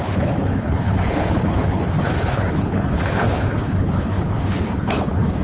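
Pencil scratching on lampshade paper as a line is ruled along a ruler, in a series of short strokes, with a small click about four and a half seconds in.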